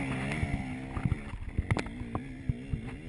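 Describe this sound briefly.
Enduro dirt bike engine revving up and down under load as it climbs a steep rocky slope.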